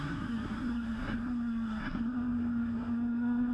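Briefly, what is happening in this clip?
Turbocharged Suzuki Hayabusa four-cylinder motorcycle engine of a Westfield Megabusa sports car at racing speed, heard onboard. The engine note stays high, its pitch sagging and climbing with the throttle through the corners.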